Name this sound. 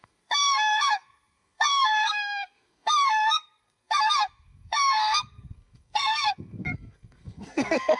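goose call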